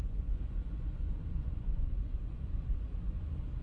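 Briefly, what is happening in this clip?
A car driving on a road: a steady low engine and road rumble. The sound shifts abruptly a few times.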